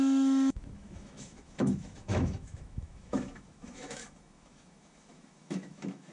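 Oscillating multi-tool buzzing steadily as it cuts through a fiberglass boat liner, stopping abruptly about half a second in. Then several sharp knocks and scraping as the cut strip of fiberglass liner is pulled free and handled.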